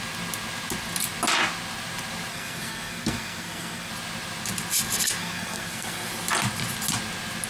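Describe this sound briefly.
Hands handling an iPad Air 2 display panel against the tablet's opened housing, making a handful of short, separate clicks and rustles.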